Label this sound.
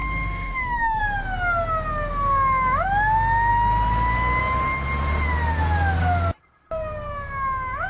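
siren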